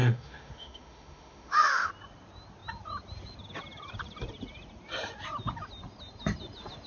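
Wild turkeys calling with a few short clucks; the loudest call comes about two seconds in. A small bird's thin, fast run of high repeated notes sounds behind them through the second half.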